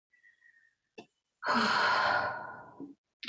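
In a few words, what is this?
sigh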